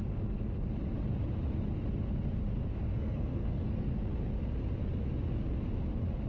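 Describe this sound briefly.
Caterham 620R's supercharged 2.0-litre Ford Duratec four-cylinder engine running at track speed, heard under heavy wind noise in the open cockpit.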